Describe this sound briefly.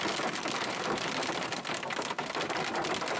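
Wind-driven hail pounding a car's body and windows, heard from inside the car: a dense, steady clatter of impacts.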